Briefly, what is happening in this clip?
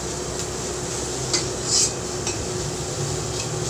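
Onions and garlic sautéing in oil in a stainless steel saucepan, with a utensil scraping and clinking against the pan as they are stirred, over a faint steady sizzle.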